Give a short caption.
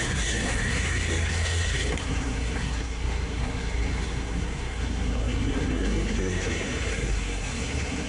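Optima steam cleaner running during interior detailing: a steady low motor rumble under a hiss.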